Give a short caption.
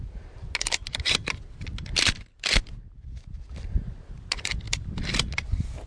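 Irregular knocks and rustles of a hunter on the move: footsteps in dry grass and the handling of a Remington 870 pump shotgun and its sling.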